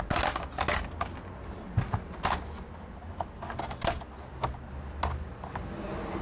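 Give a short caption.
Plastic retaining clips of an ASUS Vivobook 15 laptop's bottom cover snapping loose as a pry tool is worked along the edge. About ten sharp clicks and snaps come at uneven intervals.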